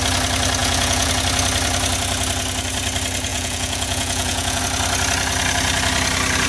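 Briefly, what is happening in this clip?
Airman portable air compressor's diesel engine idling, a steady unbroken drone.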